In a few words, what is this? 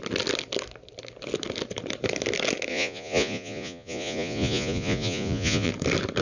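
rustling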